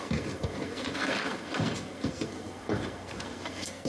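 Scattered light knocks and rustling as electrical wires are pushed and worked through a tight bundle of cables behind a boat's helm panel.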